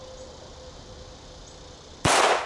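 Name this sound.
pistol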